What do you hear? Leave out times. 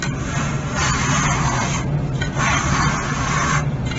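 Knife blade scraping around the inside edge of a metal cake pan in several short strokes, loosening the baked cake from the pan's side.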